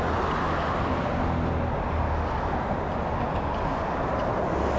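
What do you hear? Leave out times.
A motor vehicle running, with a steady rush of road and wind noise.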